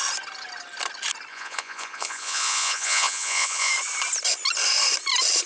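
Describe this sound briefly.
Milwaukee cordless drill boring and countersinking holes in a wooden chair seat: a high motor whine with the bit squealing as it cuts the wood. It comes in several short runs.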